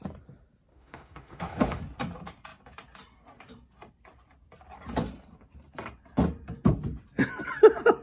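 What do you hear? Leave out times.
African grey parrot tearing at a cardboard tissue box.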